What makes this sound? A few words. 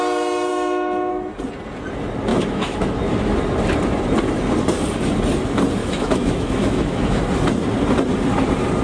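freight train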